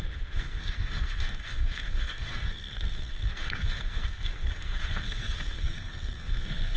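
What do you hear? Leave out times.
Mountain bike riding fast down a dirt forest trail: a continuous low rumble of tyres and wind.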